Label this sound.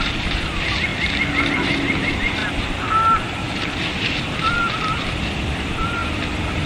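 birds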